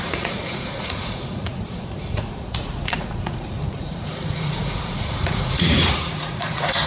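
Plastic pouch crinkling and ticking as it is handled. About five seconds in, a loud thump with a short ringing tail as the manual impulse sealer's arm is brought down onto its jaw, followed by a few sharp clicks.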